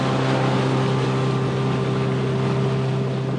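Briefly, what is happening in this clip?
Small outboard motor on an inflatable dinghy running steadily at low speed, an even hum.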